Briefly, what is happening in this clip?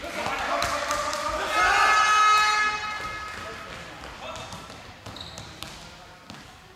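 Indoor handball game sounds.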